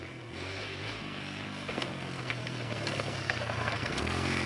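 Kawasaki KLX 140G dirt bike's single-cylinder four-stroke engine running under way, growing louder as the bike approaches. Its note shifts pitch about a second in and again near the end as the rider works the throttle.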